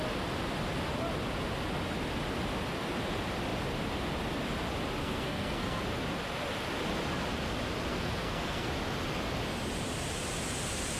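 Bridal Veil Falls pouring onto the boulders at its base, heard at close range: a loud, steady rush of falling water. A thin high hiss joins about nine seconds in.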